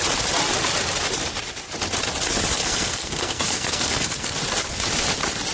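Doves and pigeons moving about a wire-mesh aviary, with flurries of wing flapping and scuffling heard as quick, irregular clatter, busiest about half a second in and again around the middle.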